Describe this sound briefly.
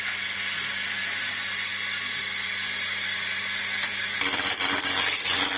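Wood lathe running while a skew chisel cuts a spinning walking-stick blank: a steady hiss and rasp of shavings peeling off over the low hum of the lathe motor.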